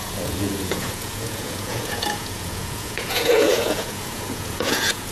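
Sliced onion sizzling in hot olive oil, a steady frying hiss. It is broken by a few sharp knocks and a short scraping rustle as onion is scraped off a plastic cutting board into the pot.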